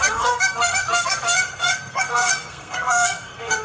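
A flock of geese honking: a dense, continuous run of short, overlapping calls that eases off a little in the middle.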